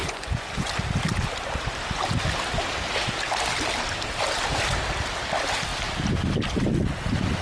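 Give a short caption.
Small waves lapping and splashing at the water's edge, with gusts of wind rumbling on the microphone.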